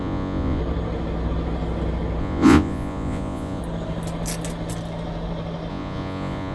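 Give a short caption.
Steady low hum inside a Scania R truck cab.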